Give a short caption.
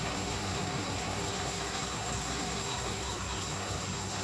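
Motor vehicle engine running steadily under a haze of road noise.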